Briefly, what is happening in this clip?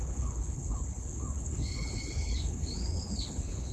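Outdoor evening ambience: a steady high-pitched insect drone over a low wind rumble on the microphone.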